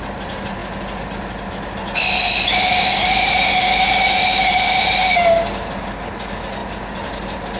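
Electric locomotive's air whistle giving one long, shrill blast of about three and a half seconds, starting about one and a half seconds in. The pitch sags slightly as it cuts off. A single long blast is the departure signal.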